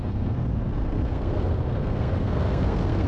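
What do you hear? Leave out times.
Senior Telemaster RC plane's engine and propeller at takeoff power, heard from a camera on the wing.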